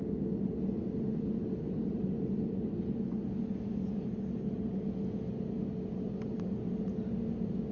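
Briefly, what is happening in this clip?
Steady jet engine hum and rushing cabin noise inside an Airbus A320-family airliner on the ground.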